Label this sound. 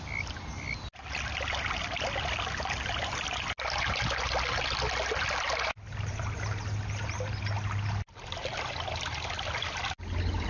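stream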